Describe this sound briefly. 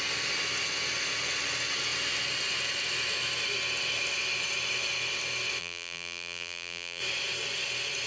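CNC vertical milling machine cutting a titanium plate with flood coolant at 1200 rpm and about 2.2 inches per minute: a steady cutting noise with a thin high whine, which sounds just beautiful.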